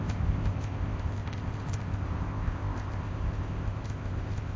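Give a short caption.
Steady hum of city road traffic on a busy multi-lane street, cars passing continuously with no single vehicle standing out, and scattered faint sharp clicks.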